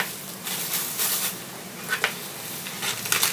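Soft rustling and handling of small gear items being taken out of a backpack pocket, with a few brief scuffs and clicks over a faint steady hum.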